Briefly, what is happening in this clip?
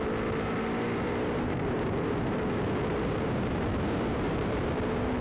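KTM RC 390's single-cylinder engine heard from on board while riding hard, its pitch rising and falling with throttle and gear changes.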